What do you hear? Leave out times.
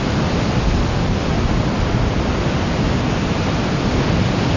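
Ocean surf breaking on a beach: a steady, unbroken wash of waves with a heavy low rumble, no single crash standing out.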